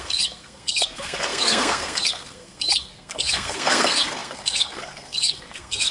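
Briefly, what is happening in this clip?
Paddle strokes in water.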